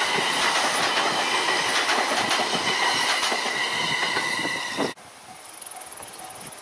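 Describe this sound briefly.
JR East electric train on the Joban Line approaching and passing close by at speed.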